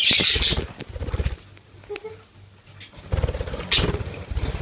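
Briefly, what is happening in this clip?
Pet budgerigar right at the microphone, giving short chirps with fast rubbing and pecking taps against it, in two bouts.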